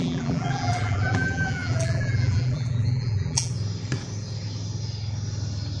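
A rooster crowing once, one arching call about two seconds long starting about half a second in, over a steady low hum. A single sharp click about three and a half seconds in.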